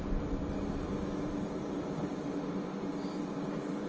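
Track-hoe (tracked excavator) engine running with a steady drone as the machine works.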